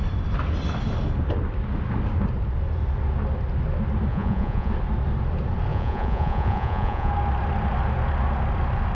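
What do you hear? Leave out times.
City street traffic heard from a moving bicycle: a steady low rumble of vehicles and wind on the microphone.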